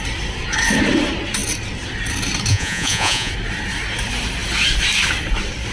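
Large tailor's shears cutting through shirt fabric: a few faint separate snips, with a sharp click about halfway through, and the rustle of the cloth being moved.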